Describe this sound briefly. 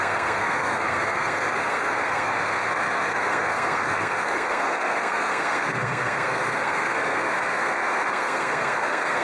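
Audience applauding, a dense, steady clapping without a break.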